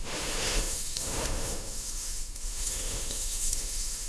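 Oiled hands rubbing and massaging close to the microphones, in slow repeated swishing strokes with small wet squishing clicks.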